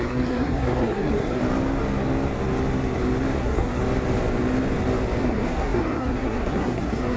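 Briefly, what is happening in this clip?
Yamaha WR450F supermoto's single-cylinder four-stroke engine running at a steady cruising speed, its pitch holding with only slight wavering.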